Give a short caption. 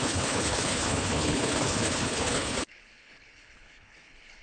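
Rushing whitewater of a flooded river heard from a kayak, with paddle strokes and splashes against the boat.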